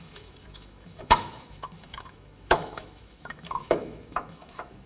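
Irregular metal knocks and clanks, four sharp ones among smaller clicks, as a stuck brake pad is worked free of a brake caliper with hand tools.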